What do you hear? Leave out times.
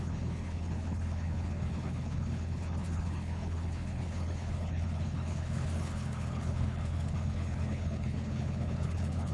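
Boat engine running steadily under way, a low even drone.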